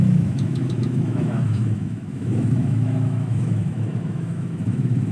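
Steady low engine rumble, like motor vehicles running, with a few faint clicks about half a second in.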